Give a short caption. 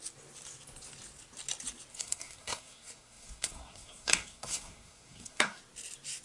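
Hand sanding and scraping of a thin wooden strip, the leading edge of a model glider's vertical tail, lightly rounded off. The work comes in short bursts of quick, even strokes.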